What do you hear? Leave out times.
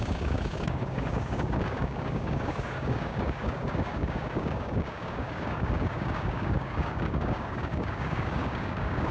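Diesel locomotive engines running under power, heard close from the open window of the coach behind, with wind buffeting the microphone. First it is a DRS Class 37's English Electric 12-cylinder diesel; later the sound changes to a DRS Class 68's Caterpillar V16 diesel.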